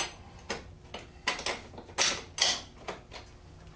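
Metal hardware clinking and knocking as bolts and spacers are worked by hand into an ATV foot peg extender: about nine short knocks and clicks, the loudest a little past two seconds in.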